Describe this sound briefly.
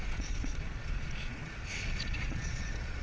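Offshore fishing boat at sea: a steady low rumble with wind on the microphone and water splashing along the hull, with a few faint clicks.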